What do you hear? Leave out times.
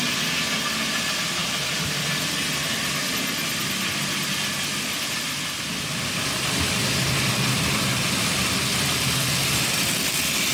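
N gauge model trains running on the layout: the locomotives' small electric motors whine steadily over a low rumble of wheels on the track.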